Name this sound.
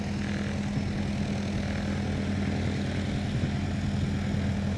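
aircraft engine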